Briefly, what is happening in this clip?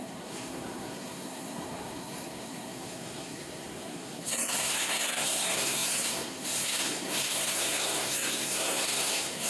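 Steady hum of a Jyoti vertical machining centre.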